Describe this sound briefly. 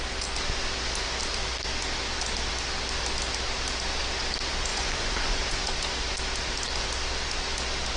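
Computer mouse and keyboard clicks, scattered and irregular, over a faint steady hum.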